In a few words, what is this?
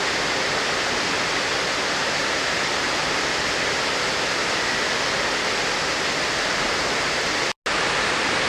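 cordless drill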